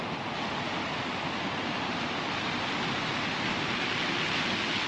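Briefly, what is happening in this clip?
A John Deere S680 combine harvesting corn, with a John Deere 8310R tractor running alongside, makes a steady rushing machinery noise that grows louder as they come closer.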